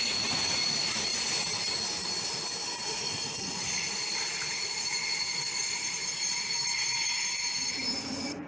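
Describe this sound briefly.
EU07 electric locomotive and its passenger coaches rolling slowly past at close range as the train arrives.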